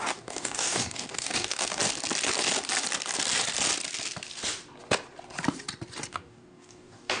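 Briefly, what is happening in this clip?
Clear plastic shrink wrap being torn and crinkled off a sealed card box.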